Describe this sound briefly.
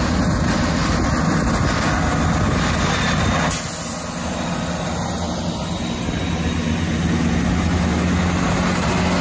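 Class 166 Networker Turbo diesel multiple unit moving through the platform, its diesel engines running with a steady low drone.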